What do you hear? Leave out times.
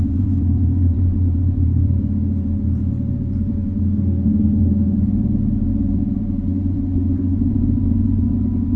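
Chiron planet gong played continuously for a gong bath.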